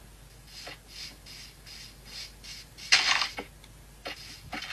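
Minecraft footstep sounds from the game: a quick run of soft, scratchy steps, about three a second, on sand and grass, with a louder burst about three seconds in and a few scattered steps after it.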